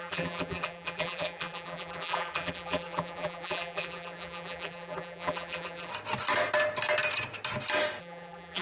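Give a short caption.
A screwdriver scraping and prying inside the cut-open steel muffler of a Honda EU2000i generator, with metal grating on metal in a dense run of scratches and clicks. The muffler's inside is caked with black carbon.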